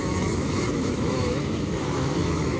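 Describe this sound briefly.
Many motocross dirt bikes racing on a sand course at once, a dense, steady engine rumble with individual engine notes rising and falling as riders rev.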